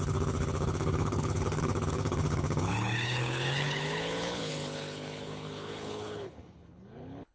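Turbocharged V8 in a small-tire drag pickup held at steady high revs, then launching and accelerating away with one gear change partway through, the sound fading as the truck pulls off down the road.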